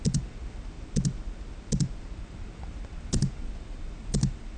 Sound effects > Objects / House appliances
MBA Space-bar Multi-take MS
Subject : A keypress from a Macbook Air M2 Keyboard. Date YMD : 2025 03 29 Location : Saint-Assiscle, South of France. Hardware : Zoom H2N, MS mode. Weather : Processing : Trimmed and Normalized in Audacity.